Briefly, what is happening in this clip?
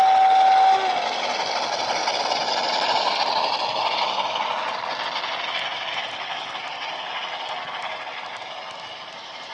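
Sound decoder in a Bachmann Class 47 model playing the Class 47's Sulzer diesel engine running under power through a small tablet speaker.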